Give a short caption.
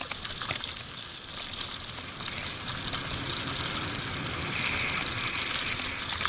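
A mountain bike rolling fast downhill over loose gravel: the tyres crunch and the chain and frame rattle and clatter with every stone.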